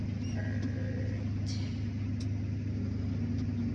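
Tractor engine running steadily while driving across a harvested field, heard inside the cab as a constant low drone. A few faint clicks and a brief faint tone come over it in the first half.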